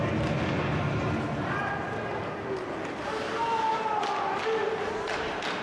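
Ice hockey rink during play: sticks and puck clacking a few times in the second half over a steady wash of skates on ice and distant voices of players and spectators.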